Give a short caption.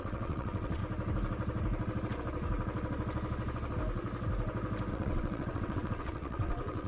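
Royal Enfield Classic 350's single-cylinder engine running in a steady stream of firing pulses as the motorcycle is ridden along a rutted dirt track, with scattered light clicks and rattles.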